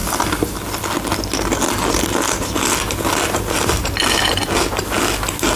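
A person chewing crunchy snack food close to the microphone: a run of irregular crisp crunches, with a sharper bite right at the start.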